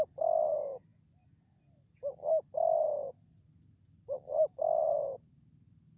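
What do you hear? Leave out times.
Spotted dove cooing over and over.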